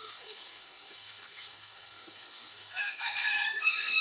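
A rooster crows once, about three seconds in, over a steady high drone of insects.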